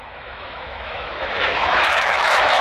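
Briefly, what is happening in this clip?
Saab JAS-39C Gripen's single Volvo RM12 turbofan at takeoff power as the jet lifts off and passes low and close.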